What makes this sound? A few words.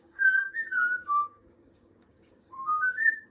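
parrot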